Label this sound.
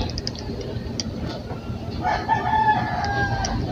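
rooster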